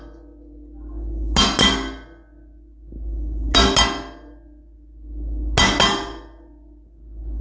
Sound effects > Objects / House appliances
METLImpt-Samsung Galaxy Smartphone, CU Frying Pan, Two, Quick Bangs, Tent Stake, Metal Clank Nicholas Judy TDC
Two, quick frying pan bangs, tent stake or metal clanks.
bang, clank, frying-pan, metal, Phone-recording, quick, stake, tent